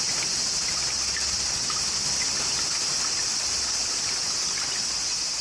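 Steady high-pitched insect chorus with faint trickling spring water beneath it, slowly fading out toward the end.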